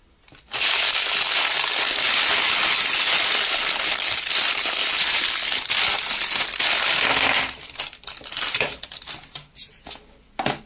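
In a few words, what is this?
plastic wrapper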